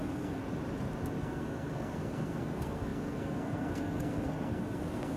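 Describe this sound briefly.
Car engine and tyre noise heard from inside a car running at speed beside another car: a steady engine drone under road and wind noise.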